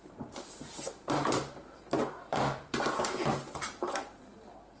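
Paper and a stamping mat being handled and laid down on a tabletop: a run of short rustles and knocks, the loudest just over a second in and about halfway through.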